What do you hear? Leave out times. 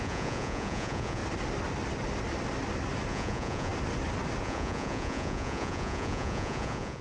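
Wind rushing over the microphone and road noise from a Honda VTR250 cruising at about 120 km/h on an expressway, with a steady drone from its V-twin engine underneath.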